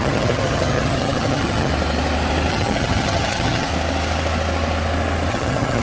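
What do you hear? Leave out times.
Bulldozer's diesel engine running steadily with a deep drone as it pushes soil.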